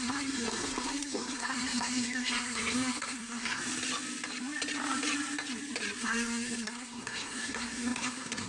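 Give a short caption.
Chopped onion, garlic and green chilli sizzling in oil in a wok, with a spatula stirring them and scraping and clicking against the pan many times.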